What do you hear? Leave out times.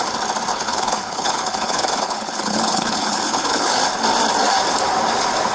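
2008 KTM 300 EXC two-stroke dirt bike running as it is ridden along a rough dirt trail and picks up speed, with rattles and knocks from the bike over the bumps.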